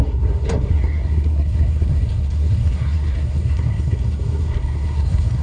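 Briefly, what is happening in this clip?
1974 Ford F-250 engine idling with a steady low rumble.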